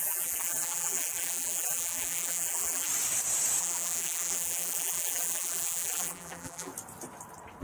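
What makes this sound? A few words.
hose spray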